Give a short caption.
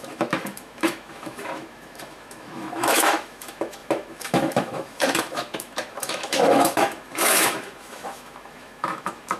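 Compaq nx7400 laptop parts being handled and taken apart by hand: irregular clicks, taps and short rattles of its plastic chassis frame and metal parts.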